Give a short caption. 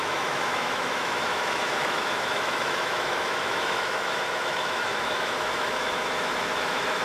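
John Deere 9460R four-wheel-drive tractor's diesel engine running steadily at low revs as the tractor backs slowly into place.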